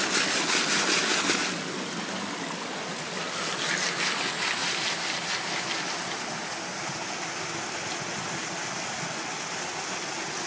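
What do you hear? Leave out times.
Creek water running steadily over rocks and a small waterfall.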